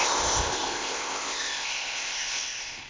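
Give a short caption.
Corded Metabo electric drill running with its bit in the air.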